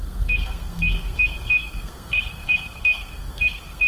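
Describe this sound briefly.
Samsung SP-R5210pp cordless handset's key beeps as its menu buttons are pressed.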